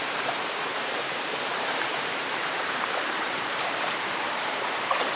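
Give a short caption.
Steady rushing of river water.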